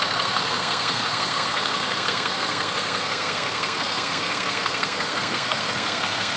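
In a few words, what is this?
truck engine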